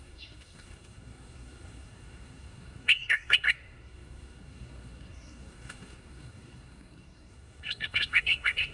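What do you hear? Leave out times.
Stripe-throated bulbul calling: runs of quick, high, repeated notes.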